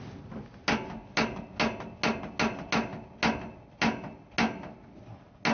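Piezo igniter of a caravan gas fire clicking sharply about eleven times, roughly twice a second with a brief gap near the end, as the button is pressed repeatedly to light the gas; no flame has yet been seen.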